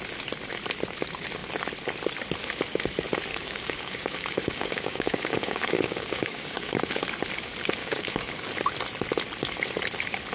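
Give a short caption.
Steady rain, many irregular drops striking a surface over a continuous hiss.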